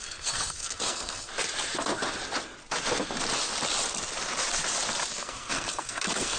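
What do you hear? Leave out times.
Rummaging through construction debris in a steel dumpster: boards, drywall, pipe and plastic sheeting scraping, rustling and clattering, with frequent sharp knocks.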